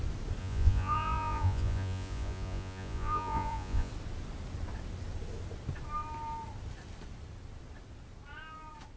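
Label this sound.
kitten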